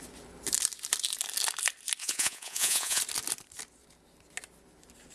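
Foil wrapper of a trading card pack torn open and crinkled by hand. The crackling comes in two stretches, starting about half a second in and again around two and a half seconds in.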